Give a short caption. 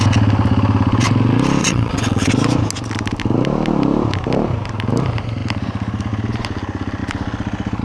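Dirt bike engines running: a steady idle close by, while a KTM 250 EXC-F four-stroke revs up and down hard as it climbs a dirt slope, with sharp clicks and clatter of stones and dirt.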